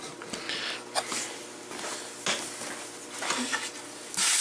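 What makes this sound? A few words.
hand brushing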